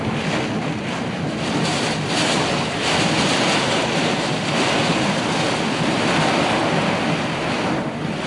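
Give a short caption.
Torrential rain and gusting wind beating on a car's windshield and body, heard from inside the cabin.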